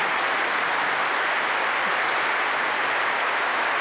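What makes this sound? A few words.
applause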